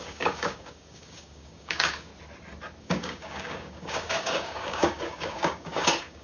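Cardboard box inserts and a foam sheet being handled and lifted out of a motherboard box: a string of short rustles, scrapes and taps, busier in the second half.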